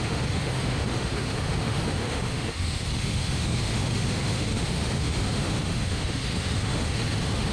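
Band resaw running and ripping a wooden plank lengthwise: a loud, steady machine drone with a constant high whine.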